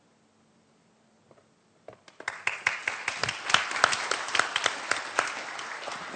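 Audience applauding. The clapping breaks out about two seconds in after a quiet start, quickly becomes dense, and goes on steadily.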